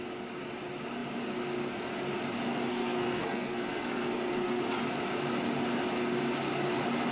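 Steady hum of electric machinery, with a low tone that fades in and out. Two sharp clicks come through it, about three and four and a half seconds in.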